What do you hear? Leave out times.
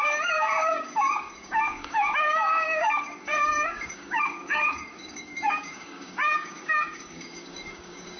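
Rabbit-hunting hounds baying on a rabbit's trail.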